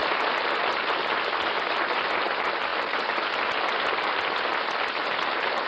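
Audience applauding steadily, a dense even clapping heard on an old radio broadcast recording with a dulled top end.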